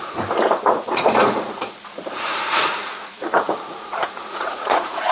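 Small tools and parts clicking and clinking as they are handled on a workbench and in a plastic toolbox: a few scattered light knocks with some soft rummaging in between.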